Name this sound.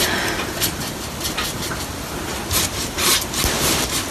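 paintbrush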